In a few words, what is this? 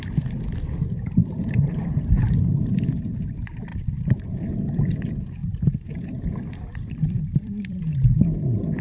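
water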